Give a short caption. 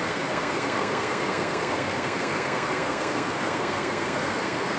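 Steady rain falling on trees and foliage, an even hiss without breaks or pauses.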